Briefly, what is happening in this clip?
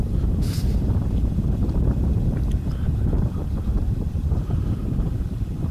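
A light breeze buffeting the camera microphone: a low, gusty rumble that keeps rising and falling.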